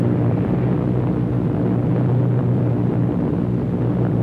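Steady, loud drone of a WWII bomber's propeller engines in level cruising flight, a low hum with even overtones that holds unchanged.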